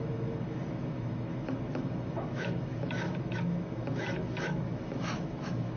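An electric voice coil actuator's stylus tapping and sliding across an iPhone's glass touchscreen in an automated test rig, giving short rasping strokes, about a dozen irregular ones starting about one and a half seconds in, over a steady low hum.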